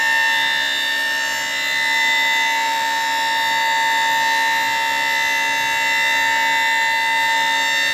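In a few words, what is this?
hydraulic hoist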